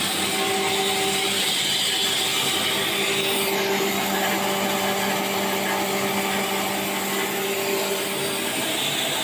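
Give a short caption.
Millet dehuller with aspirator running: a steady electric motor hum over the rushing noise of the blower and machine.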